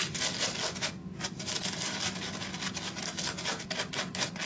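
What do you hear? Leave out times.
Water pours and sloshes into a plastic tub of dish soap.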